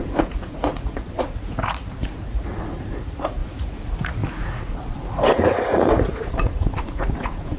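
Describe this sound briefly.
Close-miked eating of cream-sauced spaghetti: about four long wet slurps of noodles, with a stretch of chewing full of rapid moist mouth clicks between them.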